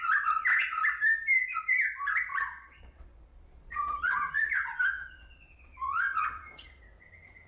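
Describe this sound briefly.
White-rumped shama singing loudly.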